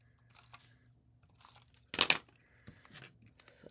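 Paper being handled, with one short tearing rustle about two seconds in and faint rustling around it.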